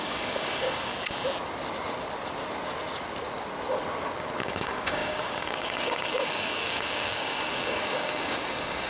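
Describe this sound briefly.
Handling noise from a handheld camera.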